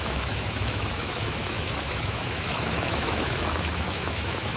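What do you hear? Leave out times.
Steady rain falling, an even hiss with a couple of louder drop hits.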